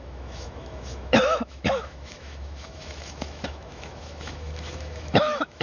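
A man coughing and retching in two bouts about four seconds apart, each bout two harsh heaves in quick succession, over a low steady hum.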